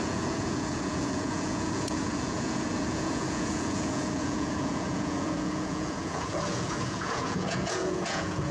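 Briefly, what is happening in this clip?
Komatsu PC200 hydraulic excavator's diesel engine running steadily, with its bucket and rocks clanking and thudding as it digs and loads.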